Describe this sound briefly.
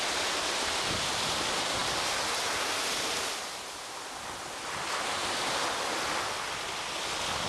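Small Pacific waves breaking close in and washing up and back over a sandy beach.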